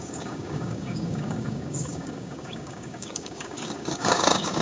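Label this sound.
birds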